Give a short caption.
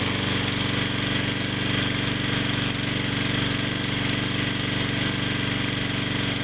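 Briggs & Stratton 675 Series single-cylinder engine on a Troy-Bilt walk-behind lawn mower running steadily at a constant speed, without surging, on a freshly cleaned carburetor.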